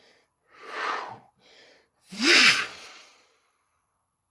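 A man breathing forcefully close to the microphone: quick noisy breaths about a second apart, then one loud exhale about two and a half seconds in with a brief voiced rise and fall in pitch.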